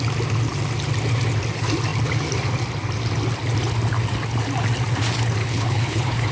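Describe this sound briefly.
Shallow pebbly stream running with a steady rushing and trickling, with a few faint clicks.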